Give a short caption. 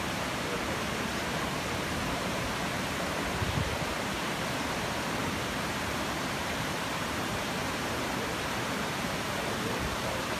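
River water rushing over granite ledges in small cascades, a steady, even rush.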